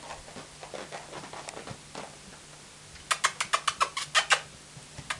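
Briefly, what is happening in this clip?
Goldendoodle puppy's claws clicking and scratching on a hard floor: faint scattered ticks.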